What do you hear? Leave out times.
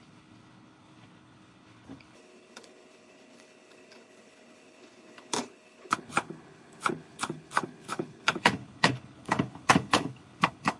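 Kitchen knife chopping chillies and other vegetables on a wooden cutting board.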